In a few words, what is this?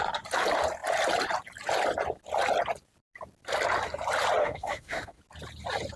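water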